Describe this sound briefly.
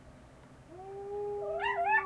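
Miniature pinscher howling.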